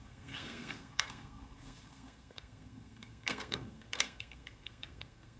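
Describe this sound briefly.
Irregular light clicks and taps of small hard parts being handled, in quick clusters with short pauses between them.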